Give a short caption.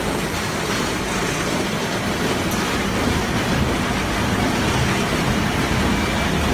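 Wire mesh welding machine running in production: a loud, continuous mechanical clatter with many sharp clicks.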